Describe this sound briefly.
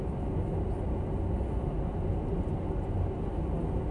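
Steady road and engine noise inside a Toyota Corolla's cabin while driving, with tyres running on a wet, slushy road.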